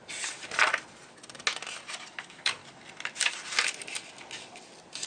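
Pages of a spiral-bound Nicholson canal guide being leafed through over a paper map: a series of short paper rustles and crinkles with sharp clicks and taps.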